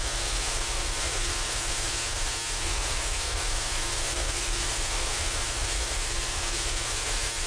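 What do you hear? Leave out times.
Steady, loud static hiss that does not change, with no other sound standing out from it.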